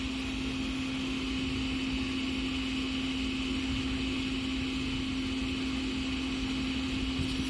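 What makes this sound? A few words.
machine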